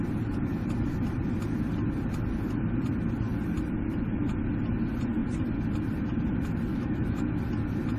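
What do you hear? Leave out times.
Car engine idling, a steady low hum heard from inside the cabin.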